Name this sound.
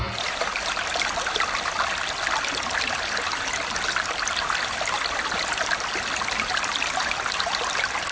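water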